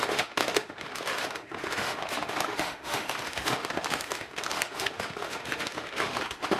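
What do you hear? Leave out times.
Plastic packaging bag crinkling and rustling as it is handled and opened and a wiring harness is pulled out, full of quick crackles and clicks.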